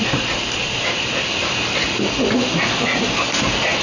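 Small dogs at play: a few brief, faint whimpers from a dog a little past halfway, then a single sharp click near the end.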